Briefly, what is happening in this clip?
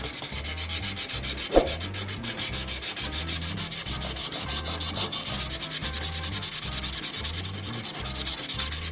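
Sandpaper rubbed rapidly back and forth over the die-cast metal body of a 1/24-scale model car, a steady run of scraping strokes.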